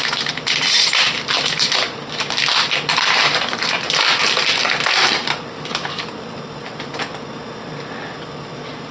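Foil wrapper of a trading-card pack being torn open and crinkled: rapid, irregular crackling that stops about five seconds in.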